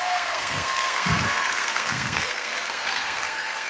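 Congregation applauding, faint and dying away slowly.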